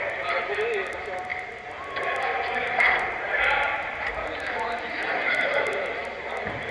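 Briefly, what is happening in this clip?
Players' shouts and calls carrying across a large indoor hall.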